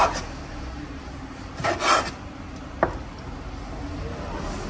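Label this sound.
scraping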